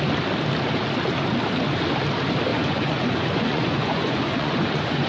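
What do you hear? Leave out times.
The Virgin River flowing, a steady, unbroken rush of running water.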